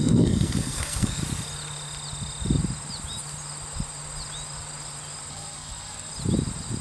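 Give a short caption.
Hands scraping and pulling through loose garden soil to uncover potatoes.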